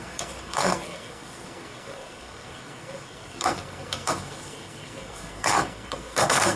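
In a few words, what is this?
DC motor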